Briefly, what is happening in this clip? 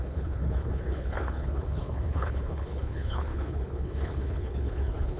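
Outdoor garden ambience: a steady low rumble with a few faint short bird chirps and insect sounds.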